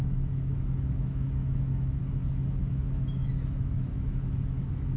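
Steady low hum inside an Airbus A330-200 cabin during pushback from the gate, with no rise in pitch.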